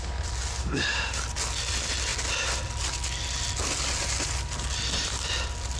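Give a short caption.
Plastic bag of concrete reinforcing fiber crinkling and rustling as it is handled.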